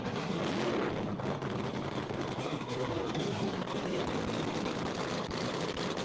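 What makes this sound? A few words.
race car engine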